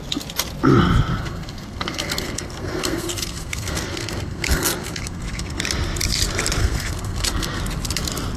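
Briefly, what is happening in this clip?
Copper winding wire and its paper insulation being pulled by hand out of a scrap transformer's tightly packed winding layers.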